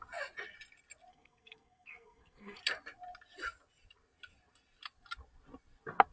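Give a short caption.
Irregular sharp clicks and knocks, with short rustles between them, as a worker moves about on corrugated steel roof sheeting.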